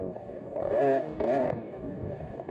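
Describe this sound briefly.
KTM SX50 50cc two-stroke minibike engine heard on board, revving up and down with the throttle.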